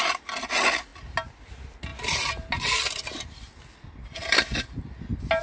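A small hand scraper or trowel scraping dirt and dry grass out along the edge of a stone grave slab, in several separate rasping strokes.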